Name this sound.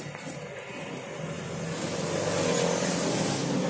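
engine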